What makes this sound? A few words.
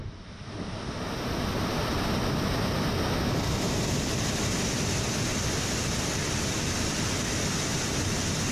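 water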